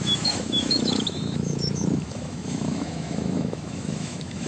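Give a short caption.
Domestic cat purring close by, a continuous throbbing low rumble. Behind it a small songbird sings two runs of evenly repeated notes alternating between two pitches, with a few short chirps in between.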